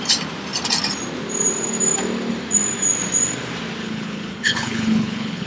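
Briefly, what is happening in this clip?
Road traffic running by.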